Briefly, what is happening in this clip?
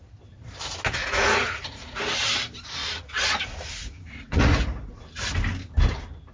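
Bedding rustling and wooden knocks as a slatted wooden bench-bed in a camper van is set up for sleeping. A sharp knock.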